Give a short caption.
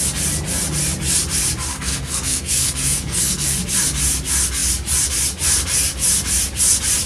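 Hand sanding the edge of an MDF board with wet-or-dry sandpaper: fast, even back-and-forth scraping strokes, smoothing and sealing the edge before varnishing.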